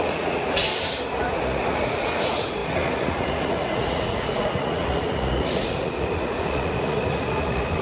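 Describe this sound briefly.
Washington Metrorail train of Breda 3000, Alstom 6000 and CAF 5000-series cars pulling into the station with a steady rumble of wheels on rail.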